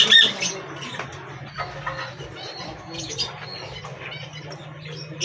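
Pet lovebirds in a wire cage: a brief flutter of wings, then two loud, shrill chirps about half a second later. Softer chirps follow here and there.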